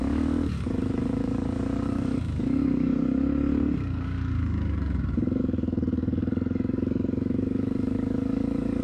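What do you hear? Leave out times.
Motorcycle engine running steadily under way, heard loud from the rider's seat.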